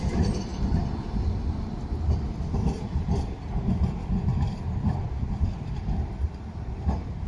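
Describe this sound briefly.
A multi-section articulated low-floor electric tram passing and running away through a curved track junction, its steel wheels rumbling steadily on the rails.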